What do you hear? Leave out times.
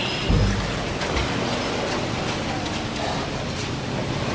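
Steady rumbling background noise.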